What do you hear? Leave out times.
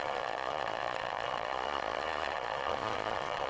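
Dirt bike engines running continuously.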